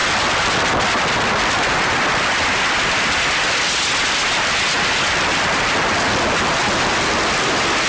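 Steady hiss of wind rushing over the microphone of a camera mounted on a motorcycle at speed, with no engine note standing out.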